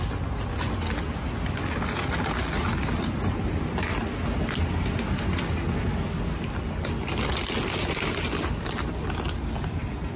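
Plastic bag of potting mix crinkling and soil rustling as gloved hands scoop the mix into a pot: scattered short crinkles and crumbles, loudest in a cluster about seven and a half seconds in.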